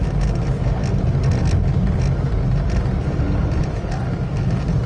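Car driving along: a steady low road and engine rumble, heard from inside the moving vehicle.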